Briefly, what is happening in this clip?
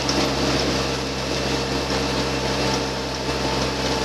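Land Rover Series II engine and drivetrain under way, heard from the cab.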